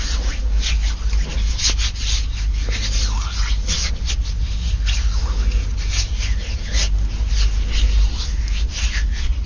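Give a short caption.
Hands rubbing together and moving close to a sensitive microphone: a continuous dry skin-on-skin rustle made of many small brushing strokes.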